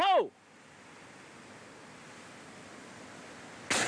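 A single shouted "Pull!" call for a clay target. Then steady wind noise for about three seconds, broken right at the end by the sharp report of a shotgun shot.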